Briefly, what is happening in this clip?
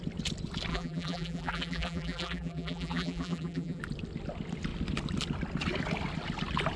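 Bare hands digging clams out of wet mud in shallow seawater: sloshing and squelching water and mud, with scattered sharp clicks of clam shells knocking together, over a steady low rumble.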